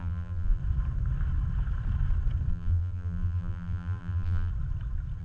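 Wind buffeting the microphone in a steady, gusting rumble, over the faint rush of water along a small sailboat's hull as it sails.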